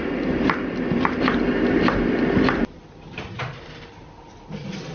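Serrated kitchen knife slicing a cucumber on a wooden chopping board: about six sharp cuts in the first three seconds over a steady hum. Then the chopping and the hum stop abruptly and the sound drops much quieter.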